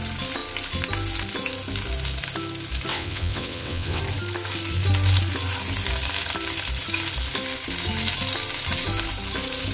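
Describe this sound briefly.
Small tilapia fish sizzling as they fry in hot oil in a pan, with a metal spatula scraping the pan as the pieces are turned and lifted out.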